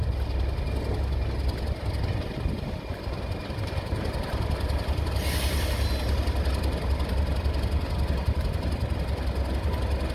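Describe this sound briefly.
Class 31 diesel-electric locomotive running slowly past, its English Electric 12-cylinder engine giving a steady, heavy low rumble that swells a little as it draws alongside. A few brief hisses sound over it.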